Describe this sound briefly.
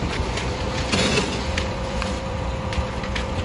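An engine hums steadily throughout.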